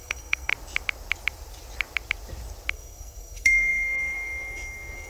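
Smartphone keyboard taps, about fifteen quick clicks, then a single message-notification ding about three seconds in that rings out and fades slowly, signalling an incoming text.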